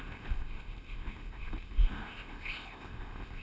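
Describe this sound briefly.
Scuffing and rustling of hands and body crawling over grass.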